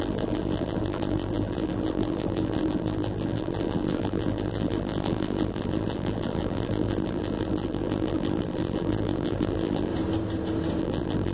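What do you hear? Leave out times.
Steady running noise inside the cab of an ET22 electric freight locomotive under way on the main line, with a constant hum over the rumble of the wheels on the rails.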